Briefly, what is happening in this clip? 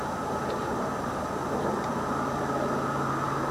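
A GE ES44AC diesel locomotive approaching with a long freight train.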